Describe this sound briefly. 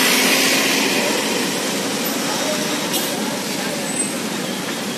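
Many bystanders' voices talking and calling out over one another, with street traffic noise underneath.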